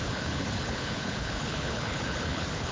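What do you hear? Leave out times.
River in flood spilling over the Châtelot arch dam and churning in the gorge below: a steady roar of falling water.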